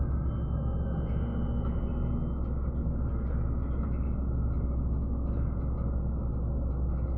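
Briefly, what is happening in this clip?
Interior ride noise of a PKTS-6281.01 'Admiral' trolleybus under way: a steady low rumble of the running gear and road.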